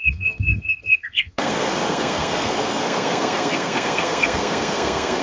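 A bird chirping a quick run of about eight short, even notes over a few low thumps; about one and a half seconds in this cuts suddenly to the steady rush of a mountain stream tumbling over rocks, with a few faint chirps above the water.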